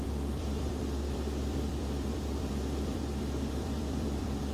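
Steady, loud drone of a De Havilland Canada Dash 8-Q300's Pratt & Whitney Canada PW123 turboprops and propellers as heard inside the passenger cabin in flight, dominated by a deep, even hum with a rushing noise above it.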